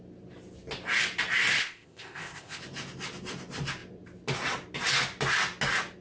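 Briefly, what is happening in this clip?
Credit card scraped back and forth over vinyl and transfer tape, burnishing the decal down.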